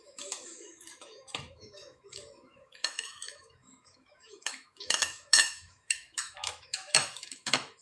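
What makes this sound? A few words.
cutlery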